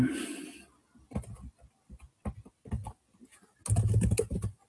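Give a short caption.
Computer keyboard typing: scattered key clicks.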